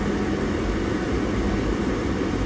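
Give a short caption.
Osaka Metro 22 series subway train running between stations, heard from inside the car: steady wheel and motor noise with a faint whine.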